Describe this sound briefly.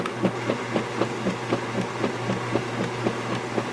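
Vintage KitchenAid direct-drive top-load washer agitating a load.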